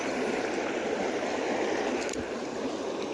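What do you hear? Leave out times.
Steady rush of moving creek water, with a few sharp faint clicks.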